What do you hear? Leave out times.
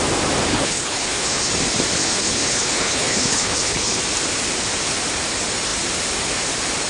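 Steady rush of water tumbling through the weir outflow.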